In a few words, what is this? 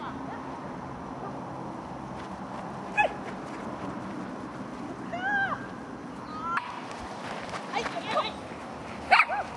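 dog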